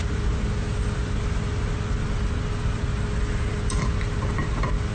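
A steady low rumbling hum with a faint constant tone underneath. From about four seconds in come a few light clicks, fitting a dog gnawing a hard chew toy.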